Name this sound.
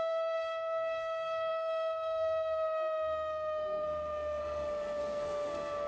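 train horn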